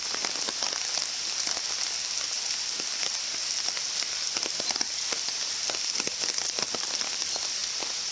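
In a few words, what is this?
rain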